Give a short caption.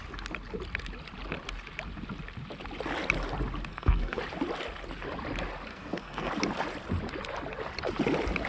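Kayak being paddled with a double-bladed paddle: the blades dip and splash in the water with each stroke. Irregular small knocks and drips run through it.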